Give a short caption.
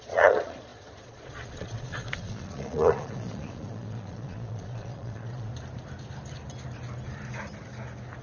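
Dogs at play.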